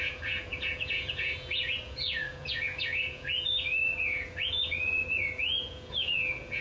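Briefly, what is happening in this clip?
A caged wambi songbird singing nonstop.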